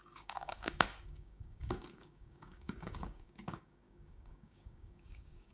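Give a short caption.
Hard plastic toy capsule and small plastic figures being handled: a scattering of sharp clicks and knocks.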